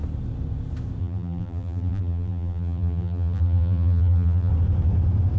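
Low road and engine rumble inside a moving car's cabin, growing louder about three seconds in, with a few faint clicks.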